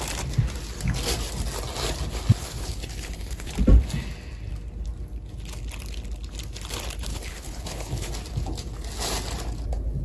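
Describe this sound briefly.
Crinkling and rustling of a disposable plastic glove as food is handled, with a few light knocks.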